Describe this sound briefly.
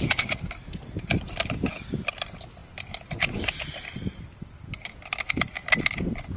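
Small metallic clicks of .270 Winchester cartridges being handled and loaded into a bolt-action rifle's detachable box magazine, many light ticks spread throughout, over a low rumble.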